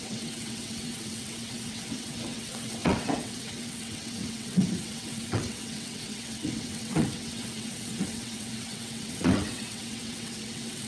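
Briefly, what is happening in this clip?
Steady faint hiss with a low hum, broken by a scattered handful of light knocks and clicks.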